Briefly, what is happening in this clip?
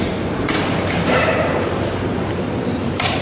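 Wooden chess pieces set down on a wooden board and chess clock buttons pressed during a blitz game: about twenty sharp clicks and knocks at an irregular pace, often in quick pairs, over a steady background murmur.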